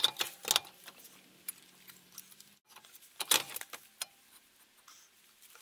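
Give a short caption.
A steel wheel being hung back on a car's front hub and its wheel bolts fitted by hand: scattered metallic clinks and scrapes.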